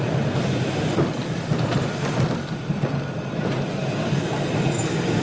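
Glasgow Corporation double-deck tram running past close by, its steel wheels rumbling steadily on the street track, with a few sharp clicks over the middle couple of seconds.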